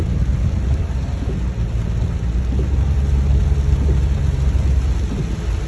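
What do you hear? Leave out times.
Heavy rain falling on a car's roof and windows, heard from inside the moving car, with scattered sharp drop ticks over a low rumble of the car on the wet road.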